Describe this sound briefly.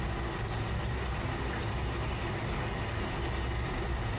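French fries deep-frying in hot oil in a square pan on a gas burner, with a steady sizzle.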